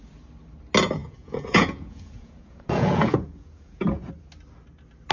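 Crockery and frying pans being handled and set down: about six clatters and knocks, one lasting about half a second, over a steady low hum.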